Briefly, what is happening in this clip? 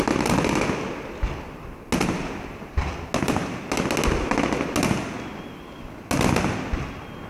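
Fireworks display: aerial shells bursting in rapid clusters of bangs and crackles, with short lulls between volleys.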